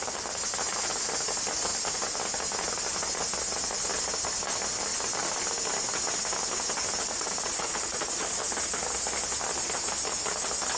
富陽自然生態公園, Da'an District, 台北市 - Cicadas cry and rain
Thunder, in the park, Rainy Day
Zoom H2N MS+XY